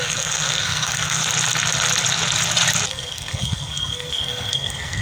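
Spicy chili broth sizzling and bubbling in a frying pan over a wood fire, a dense crackling hiss. About three seconds in it cuts off suddenly to a much quieter outdoor background.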